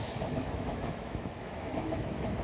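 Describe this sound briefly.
N700S Shinkansen train pulling away slowly: a steady rumble and clatter of the carriages rolling over the rails, with a steady hum underneath.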